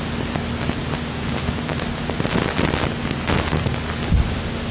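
Cessna 172's piston engine and propeller droning steadily, heard from inside the cabin. A cluster of crackling clicks and knocks sounds in the middle, and a single low thump comes near the end.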